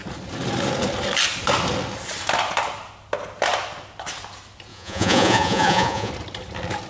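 Irregular scuffing, rustling and sharp clicks and knocks of handling and movement, with no sander running.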